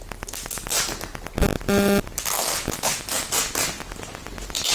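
Velcro on a doll's jacket being pulled apart, with the cloth rustling and tearing sounds in short bursts. A knock and a brief steady tone come about two seconds in.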